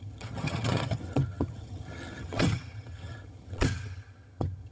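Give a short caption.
Small hatchet (Hultafors Hultan) chopping wood with sharp, hard strikes.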